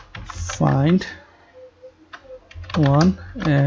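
Computer keyboard typing: a scatter of short keystroke clicks as a method name is typed into a code editor.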